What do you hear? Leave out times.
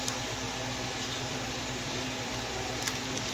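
Steady low hum with an even hiss of aquarium equipment running, without pause or change.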